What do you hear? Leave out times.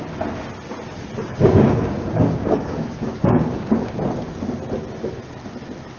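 Thunderstorm.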